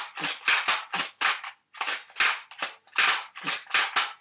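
Nerf Spectre REV-5 toy blaster being primed and fired empty over and over: a quick run of sharp plastic clacks and plunger snaps, about three a second, with a short pause about two seconds in.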